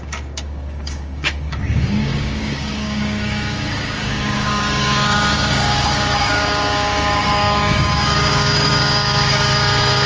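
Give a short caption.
A few clicks and knocks.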